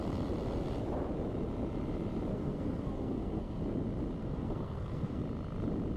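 2020 Harley-Davidson Street Bob's V-twin engine running steadily at riding speed, mixed with wind rush.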